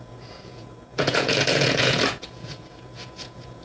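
A tarot deck being shuffled by hand. A dense, rapid rush of card flutter starts just over a second in and lasts about a second, followed by a few light taps of the cards.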